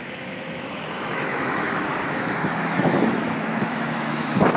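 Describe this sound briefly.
Three-axle military cargo trucks driving past close by, their diesel engines running and tyres on the road.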